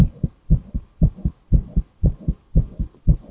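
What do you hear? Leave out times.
A man's heartbeat, recorded up close: steady, regular low thumps that repeat evenly without a break.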